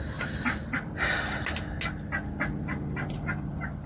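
Ducks quacking in a run of short calls, about three or four a second in the second half.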